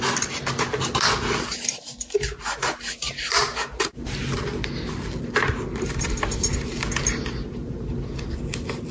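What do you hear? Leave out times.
Hands pressing Velcro pads into the speaker recesses of a motorcycle helmet's liner: scratchy handling and rubbing noise with several sharp clicks.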